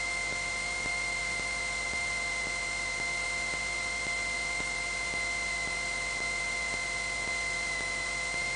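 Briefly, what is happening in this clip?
Cessna 172N's four-cylinder engine and propeller drone heard inside the cabin, a steady hiss with a constant hum of fixed tones.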